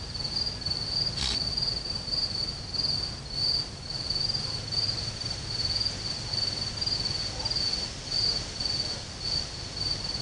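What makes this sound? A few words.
cricket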